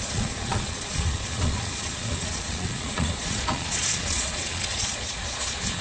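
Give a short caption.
Banana turon rolls sizzling steadily in hot cooking oil in a small frying pan, with light clicks of metal tongs as the browned rolls are turned.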